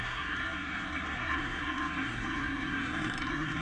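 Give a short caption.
Vehicle engine running while driving, rising in pitch as it accelerates.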